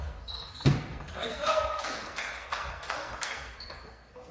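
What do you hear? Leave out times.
Table tennis balls clicking off paddles and tables in a large hall, at irregular intervals with more than one table in play.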